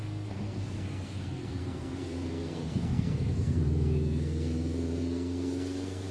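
A DR class 52 steam locomotive working as it pulls towards the listener, with a steady low rumble. Its exhaust beats and running gear swell to their loudest about two and a half to three and a half seconds in, then ease a little.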